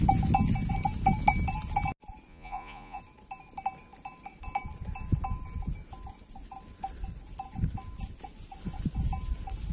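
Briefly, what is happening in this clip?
Bells on a grazing flock of sheep clinking and ringing.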